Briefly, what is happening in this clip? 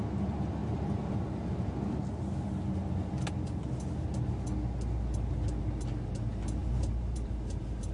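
Carbureted engine of a 1984 Chevrolet K20 pickup, heard from inside the cab while driving.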